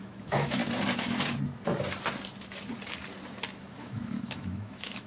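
Plastic snack wrapper rustling and crinkling as a packet is taken out of a cardboard box, in irregular bursts.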